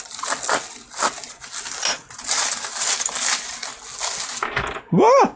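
Bubble-wrap packaging crinkling and crackling as it is slit with a hobby knife and pulled open by hand, in irregular bursts. Near the end a man gives a brief vocal exclamation, rising and falling in pitch.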